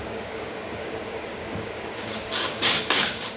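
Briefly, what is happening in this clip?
DeWalt cordless drill/driver driving screws through PVC pipe holders into wood, in short bursts.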